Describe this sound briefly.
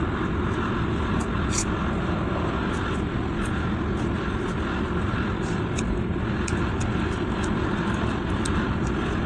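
Steady low rumbling background noise with a few faint clicks scattered through it.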